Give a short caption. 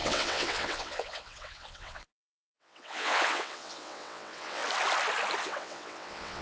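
Shallow water washing and splashing around the hands as a sea trout is let go.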